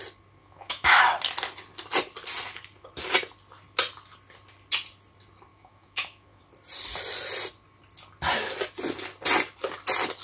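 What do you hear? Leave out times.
Close-up eating sounds of fufu and soup eaten by hand: wet chewing, lip smacks and finger sucking in many short clicks.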